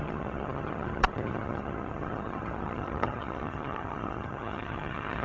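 Road noise heard inside a moving car's cabin: a steady tyre and engine rumble on a winter road, with a sharp click about a second in and a fainter one about three seconds in.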